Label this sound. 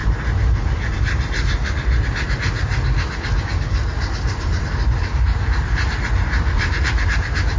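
paintbrush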